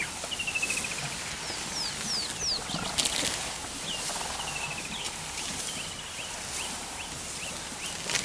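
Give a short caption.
Birds calling in the bush.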